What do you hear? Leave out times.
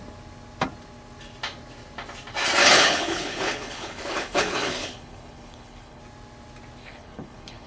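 Handling noise on a metal work surface: a quick cluster of knocks and clicks, a few scattered taps.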